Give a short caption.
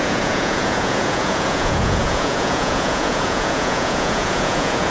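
The steady, loud rush of a big waterfall close to the microphone.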